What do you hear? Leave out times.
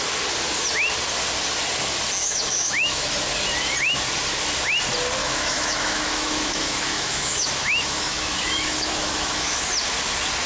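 Birds calling.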